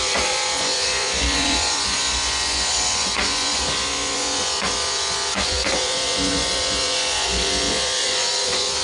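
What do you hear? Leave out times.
Electric dog grooming clippers fitted with a #5 blade, running steadily with a constant hum as they clip a small dog's coat, with a few faint clicks.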